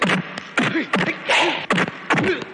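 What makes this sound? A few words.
fight sound effects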